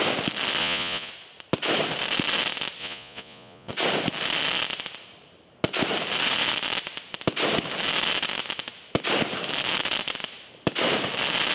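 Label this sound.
firework cake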